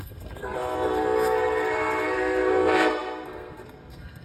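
Amtrak ACS-64 electric locomotive's air horn sounding one long steady chord for about two and a half seconds, ending abruptly about three seconds in and echoing briefly.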